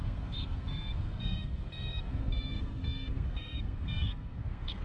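A paragliding variometer beeps its climb tone, short high-pitched beeps about twice a second, over heavy wind noise on the microphone.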